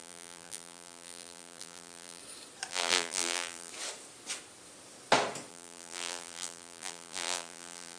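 Light clicks, then short scrapes and rustles of a small gasketed metal cover plate being handled and fitted onto an aluminium Honda CBR1000F crankcase, with one sharp knock about halfway through.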